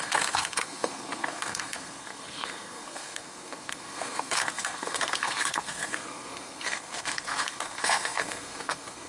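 Handling noise inside a car cabin: irregular small clicks, rustles and knocks as someone moves about the rear seats with the camera, the loudest knock about four and a half seconds in.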